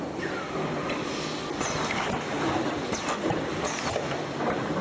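Automatic chocolate snack-pack packing machine running: loud, continuous mechanical clatter with a short hissing swish about every two seconds.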